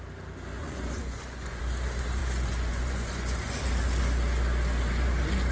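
Boat under way at sea: a steady low engine rumble with water rushing past the hull, growing louder in steps over the first few seconds.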